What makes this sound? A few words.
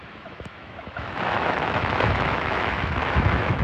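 rain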